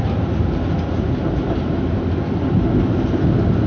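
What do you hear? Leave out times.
Konstal 105Na tram in motion, heard from inside the car: a steady rumble of wheels and running gear on the rails, with faint steady tones over it.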